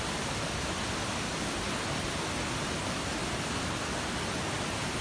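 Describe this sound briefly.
The Rhine Falls, a large waterfall, heard up close: water crashing into churning whitewater makes a loud, steady rush that never changes.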